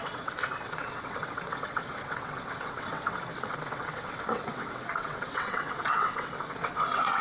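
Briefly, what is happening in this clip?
Hot oil bubbling faintly around a rice-flour puri as it deep-fries in a pan.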